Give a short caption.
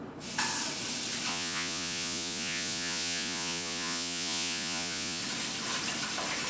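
Kitchen tap running into a sink while hands are washed under it, a steady splashing with a few light knocks.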